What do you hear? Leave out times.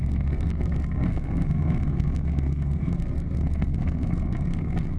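Power Wheels ride-on toy Jeep driving along asphalt: the steady low rumble of its hard plastic wheels and drive motors, with wind on the microphone.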